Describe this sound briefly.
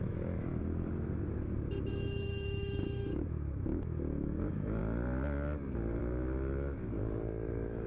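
Bajaj Pulsar RS200's single-cylinder engine revving under throttle, its pitch climbing in several long rises and dropping back between them.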